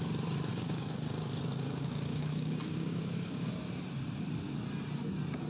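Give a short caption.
An engine running steadily, heard as a low, even hum, with a couple of faint clicks.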